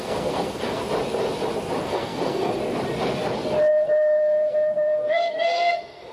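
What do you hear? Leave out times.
Steam tram locomotive running.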